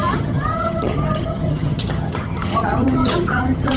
Birds singing, Tourists, Distance passenger whistle sound, Next to the temple
Zoom H2n MS+XY
Pingtung County, Taiwan, November 2014